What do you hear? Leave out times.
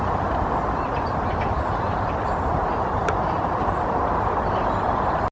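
Steady outdoor background hiss with a few faint ticks.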